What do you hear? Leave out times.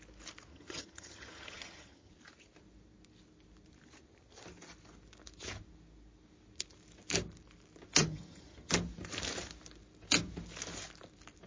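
Glossy slime being stretched, pulled apart and squeezed by hand: irregular sticky crackles, pops and tearing sounds that come in clusters, with short quiet pauses between handlings.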